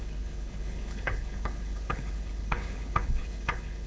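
Chalk striking and tapping on a blackboard while writing: about six short, sharp clicks at uneven spacing, starting about a second in.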